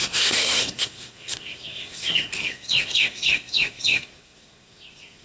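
A few crackling rustles, then a bird calling with a quick run of short, falling chirps.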